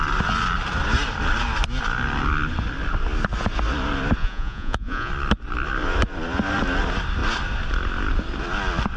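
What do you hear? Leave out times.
Yamaha YZ250 two-stroke dirt bike engine revving up and down hard through rough terrain, with frequent knocks and clatters from the bike.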